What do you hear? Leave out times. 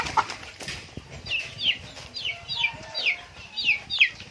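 Young chickens pecking feed off a plastic tarp, giving a rapid run of short, high, falling chirps and clucks over soft taps of beaks on the tarp.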